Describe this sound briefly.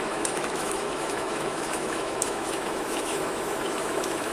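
Curry simmering in a pan, a steady bubbling with many small pops and ticks, as a wooden spoon stirs through the meat and potatoes.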